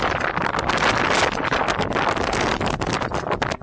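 Wind buffeting the microphone in a loud, gusty rush that drops away just before the end.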